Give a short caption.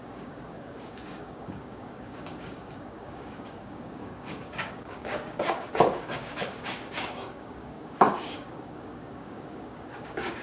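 Kitchen knife slicing through an eggplant onto a wooden cutting board: two runs of quick cuts and knocks, with a single sharp knock of the blade on the board between them.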